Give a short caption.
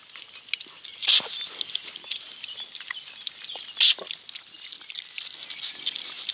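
Wild boar piglets calling.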